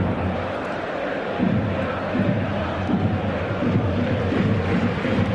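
Football stadium crowd noise from a match broadcast: a steady hum of many voices, with faint singing or calls rising out of it from about one and a half seconds in.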